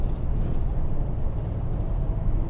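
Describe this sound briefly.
Inside a moving Volvo B8RLE single-deck bus: steady road and tyre noise with the 7.7-litre six-cylinder diesel pulling, its note changing pitch now and then. There are occasional knocks and rattles from the bodywork.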